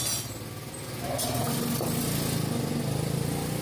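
An engine running steadily, growing a little louder after about a second, with a sharp knock about halfway through.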